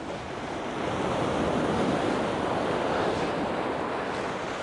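Surf breaking on a shingle beach. A wave swells about a second in and rushes up the pebbles, then eases off, with some wind on the microphone.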